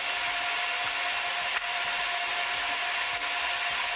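Steady rushing air noise with a constant whine running through it, like loud cooling fans.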